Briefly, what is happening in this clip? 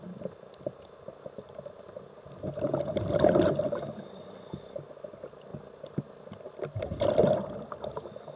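Scuba diver breathing through a regulator underwater.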